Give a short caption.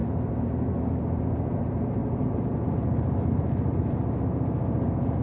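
City transit bus engine and drivetrain heard from inside the passenger cabin while the bus drives along. The engine note rises and drops several times as the bus speeds up and changes gear.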